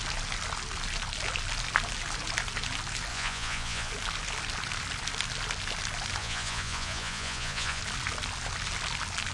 Back Ln, Malton, UK - fountainette ... again ...
fountainette again ... SASS on tripod ... movement of the plume of water by a gentle wind ...